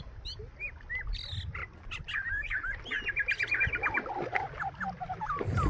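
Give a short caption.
Small birds chirping: many short, quick chirps and trills, some gliding up or down in pitch.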